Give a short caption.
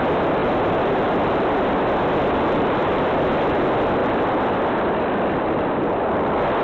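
Loud, steady rush of airflow and motor-and-propeller noise, heard from a camera mounted on a radio-controlled L-4 Grasshopper model plane in low, fast flight, with no distinct engine note standing out.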